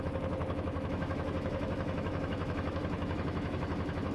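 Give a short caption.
Small wooden boat's hand-cranked engine running steadily while the boat is under way, a constant even drone with no change in speed.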